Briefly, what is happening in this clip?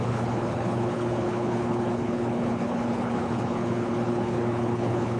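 Corn milling machine running steadily, a loud, even drone with a low hum that does not change.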